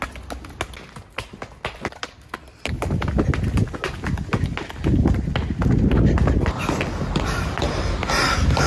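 Stiletto heels clicking in quick steps on a concrete slope as someone runs uphill in them. About a third of the way in a louder low rumbling noise joins the steps and carries on to the end.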